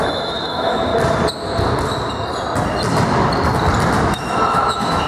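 Volleyball being played in a large, echoing sports hall: ball thuds and bounces off hands and the floor, with players' voices in the background.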